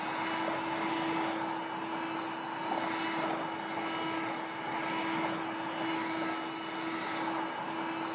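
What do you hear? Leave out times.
Toy vacuum cleaner's small motor running with a steady whir and hum.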